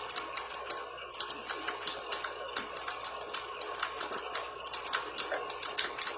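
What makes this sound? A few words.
phone keypad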